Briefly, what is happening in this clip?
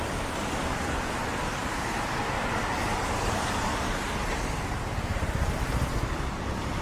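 Road traffic on a city street: a steady wash of passing vehicles.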